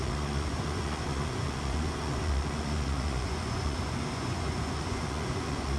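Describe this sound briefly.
Steady cockpit noise of an ATR 72-600 turboprop on final approach: a constant low drone from its twin Pratt & Whitney PW127M turboprop engines and propellers, mixed with airflow over the nose.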